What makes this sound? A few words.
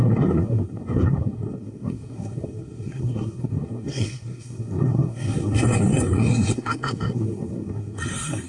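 wind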